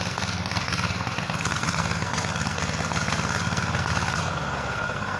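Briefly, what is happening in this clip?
A vehicle engine running loud and close with a rapid, even firing beat.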